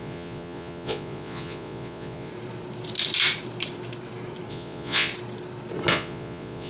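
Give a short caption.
French billhook chopping chicken on a cutting board: about twenty sharp knocks at irregular intervals as the blade strikes through onto the board, with a faint steady hum underneath.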